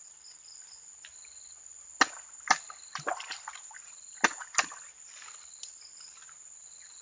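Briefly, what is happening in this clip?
Twigs and dry stems snapping and leaves rustling as swamp undergrowth is handled by hand.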